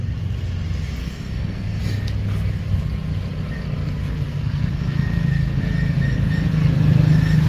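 A motor running steadily with a low hum, growing gradually louder.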